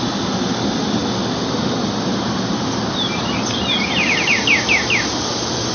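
A small songbird sings a short phrase about three seconds in: a few high chips, then a quick run of about seven downward-slurred notes, over a steady background hiss. A single faint click comes near the end.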